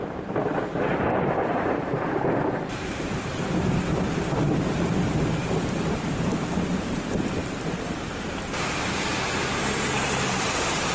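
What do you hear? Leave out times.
Thunder during a heavy thunderstorm, with rain throughout.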